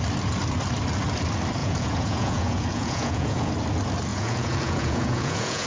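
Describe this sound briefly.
Two nostalgia-class drag cars' engines running loudly at the starting line.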